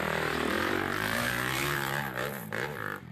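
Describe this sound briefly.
Off-road dirt bike engine running and revving close by.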